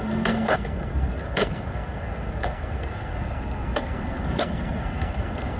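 Surfskate wheels rolling on smooth skatepark concrete with a steady low rumble, broken by about six sharp clacks spread over the few seconds.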